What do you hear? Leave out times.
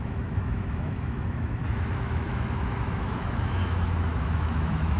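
Steady outdoor city traffic noise.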